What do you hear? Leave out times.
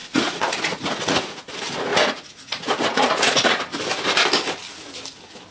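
Cardboard boxes being opened and packaging unpacked by hand: irregular rustling and scraping of cardboard and plastic wrap, with light knocks of parts set down on a wooden table.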